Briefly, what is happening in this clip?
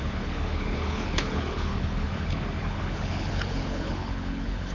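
Steady low rumble of road traffic.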